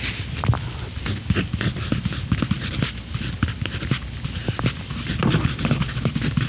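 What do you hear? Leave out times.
Sanford Logo 0.5 mm mechanical pencil writing on planner paper: a quick, irregular run of short scratches and taps of the lead on the page, with soft low knocks.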